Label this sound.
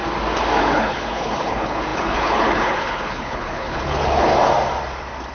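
motorcycle forks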